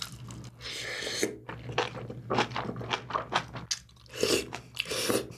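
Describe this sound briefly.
Close-miked eating: chewing of braised kimchi and pork belly, with a wooden spoon knocking and scraping against the stew bowl, over a low steady hum.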